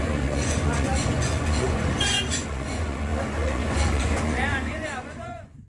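Busy street ambience: several people talking at once over a steady low rumble of vehicle engines, with occasional clicks. It cuts off abruptly near the end.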